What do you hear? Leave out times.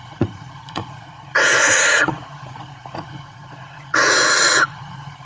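Barn owl chicks giving their hissing begging calls.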